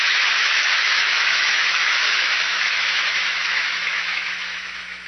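Congregation applauding: a steady clatter of many hands clapping that dies away over the last second or so.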